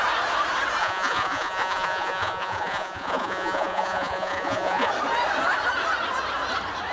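Studio audience laughing, many people at once, dipping briefly about three seconds in and then carrying on.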